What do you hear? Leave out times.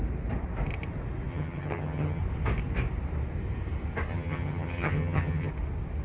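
Tram running on street track: a steady low rumble with frequent short clicks and knocks from the wheels and running gear.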